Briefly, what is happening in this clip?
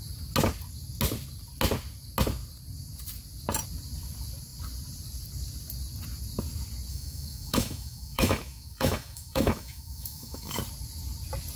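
A cleaver chopping on a wooden chopping board. Sharp knocks come in short irregular runs of two to five, with pauses between the runs.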